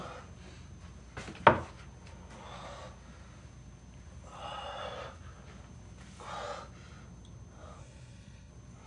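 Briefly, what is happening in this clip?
A man's heavy, distressed breathing and gasps.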